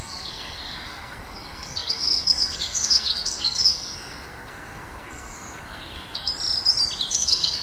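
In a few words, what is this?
songbird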